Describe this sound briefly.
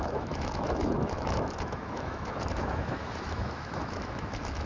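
Wind rushing over the camera's microphone while riding a bicycle: a steady, noisy rumble that swells now and then.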